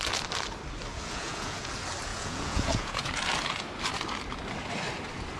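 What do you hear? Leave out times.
Wind buffeting the microphone in uneven gusts, with scattered short clicks and scrapes.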